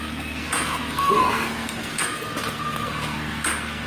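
A short, sharp, high-pitched ping repeating evenly about every second and a half, three times, over a background murmur of people's voices.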